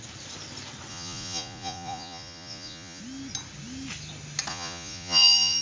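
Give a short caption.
Steel tools clinking and tapping on a truck's wheel hub and wheel nuts.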